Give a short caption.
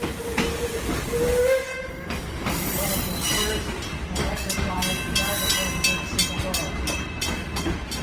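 Steam whistle of the Detroit & Lima Northern No. 7 locomotive, heard from the car just behind it.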